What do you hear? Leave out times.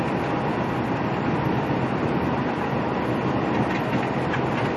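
Steady drone inside a semi-truck's cab at highway speed: the diesel engine and the tyres on the road.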